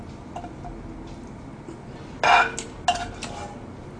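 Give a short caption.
Chopsticks clicking against a frying pan and a bowl as stir-fried noodles are lifted and served: a few scattered light clinks.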